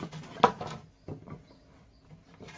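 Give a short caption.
Wood being struck during woodworking: scattered light taps.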